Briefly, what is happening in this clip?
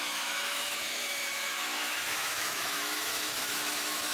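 A burnout car's engine held at high revs, its pitch rising and falling as the throttle is worked, over the steady hiss and squeal of the tyres spinning in place.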